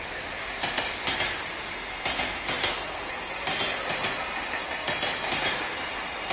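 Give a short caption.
Container wagons of a long freight train passing at speed, their wheels beating a steady, repeating clickety-clack over the rail joints.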